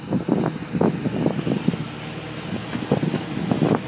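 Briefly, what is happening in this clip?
Diesel engine of a Hyundai R220LC-9A long-reach excavator running steadily as it digs.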